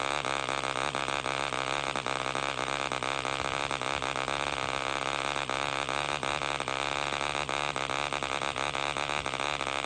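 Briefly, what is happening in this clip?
1948 "K" Vulture Mk. 1 5 cc front-rotary-valve model diesel engine running steadily on a test stand and driving a propeller, its speed drifting slightly down and back up.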